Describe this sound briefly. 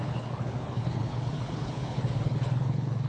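Small motorcycle engine running with a steady low hum, with surrounding traffic noise.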